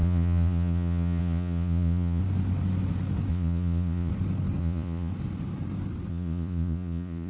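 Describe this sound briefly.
Kubota rice combine harvester running steadily as it cuts and threshes rice, a constant low engine drone.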